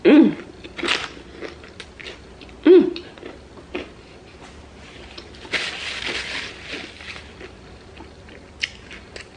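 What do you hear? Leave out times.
Close-miked chewing and crunching of a Whopper burger topped with crushed Hot Cheetos.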